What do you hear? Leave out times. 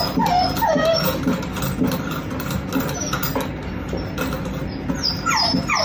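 A dog whining: several runs of short, high squeals, each falling in pitch, over light clicks and knocks.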